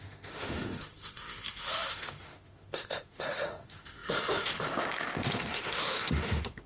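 A child's breathy hissing mouth noises in short broken bursts, imitating a train's doors closing and the train pulling out, with the longest stretch of hissing a few seconds from the end.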